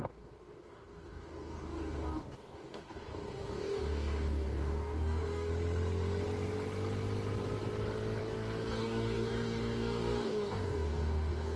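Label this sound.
motorcycle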